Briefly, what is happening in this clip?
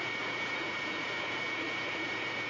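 Steady background hiss with a low hum and a thin high steady tone.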